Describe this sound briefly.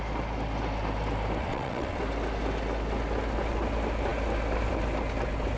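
Caterpillar D6D crawler's 10.5-litre 3306 turbo diesel running steadily under load as it pulls a trailed subsoiler through stubble.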